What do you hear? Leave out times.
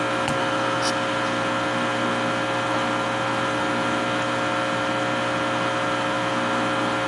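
Aquarium pump running with a steady electric hum made of several held tones.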